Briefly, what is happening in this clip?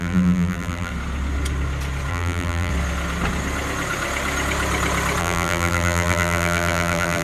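VW Golf 4's 1.4-litre AKQ four-cylinder petrol engine starting from cold.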